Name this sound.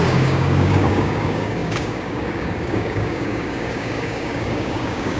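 engine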